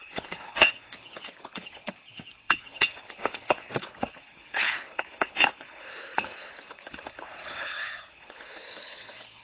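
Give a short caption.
Stone pestle pounding chilies, garlic and salt in a granite mortar.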